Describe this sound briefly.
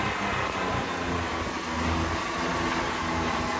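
Off-road buggy engine running under throttle while being driven on a dirt track, its pitch rising and falling as the revs change, over a steady rush of wind noise.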